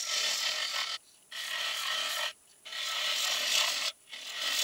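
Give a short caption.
Turning gouge cutting a spinning cherry wood blank on a lathe.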